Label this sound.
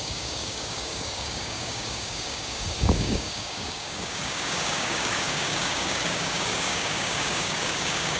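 waterfall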